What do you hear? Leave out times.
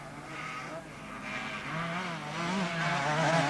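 CZ two-stroke motocross motorcycle engine running hard as the bike passes, its note wavering up and down with the throttle.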